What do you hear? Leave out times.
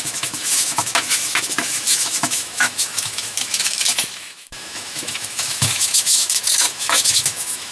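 Grout float and grout sponge scrubbing and scraping across a ceramic tile floor as grout is worked into the joints and wiped off, a quick run of scratchy rubs.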